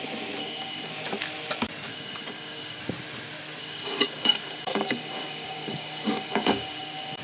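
Scattered light clicks and knocks of hand measuring tools (an aluminium square, a steel ruler and a pen) being set down and positioned on a wooden workbench, the sharpest knock about six and a half seconds in, over a faint steady hum.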